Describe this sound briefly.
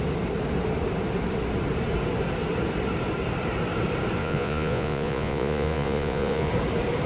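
Busan Metro Line 1 1000-series train with Toshiba PMSM drive running, heard from inside the passenger car: a steady rumble of wheels on rail under a constant mid-pitched tone.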